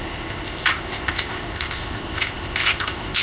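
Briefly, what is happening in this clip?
Irregular sharp clicks and light taps of a laptop motherboard being handled and seated into its plastic bottom case, with cable connectors pressed in, over a steady hum.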